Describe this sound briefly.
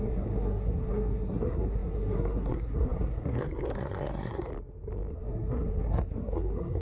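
Wind buffeting the microphone of a camera riding on a moving bicycle, mixed with the rumble of tyres on the path and scattered small clicks and rattles from the bike.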